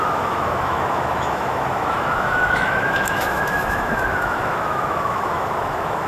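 An emergency vehicle siren on a slow wail: the pitch falls just after the start, climbs again about one and a half seconds in, holds, and falls once more about four and a half seconds in, over a steady background hiss.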